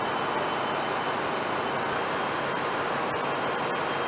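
Steady, even background noise: a constant hiss with no distinct tool clicks or knocks standing out.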